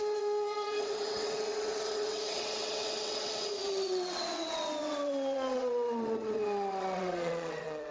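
Router in a benchtop router table running at full speed with a 1/4-inch rabbeting bit, cutting a rabbet along the plywood edges of a box guided around the bit. About three and a half seconds in it is switched off, and its whine falls steadily in pitch as the bit spins down.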